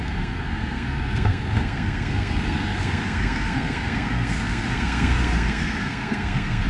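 Traffic on a city street: a car drives past, its tyre and engine noise growing louder in the middle and then fading, over a steady low rumble.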